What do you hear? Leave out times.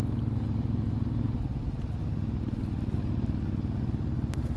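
Motorcycle engine running steadily while under way.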